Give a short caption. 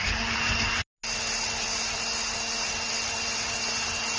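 Electric hand mixer with wire beaters running steadily at top speed, whipping egg whites and sugar into Swiss meringue.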